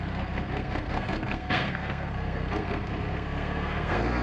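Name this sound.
tractor engine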